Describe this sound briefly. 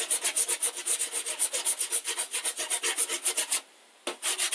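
Hardened body filler on a car door panel being filed down by hand: rapid, rasping back-and-forth strokes.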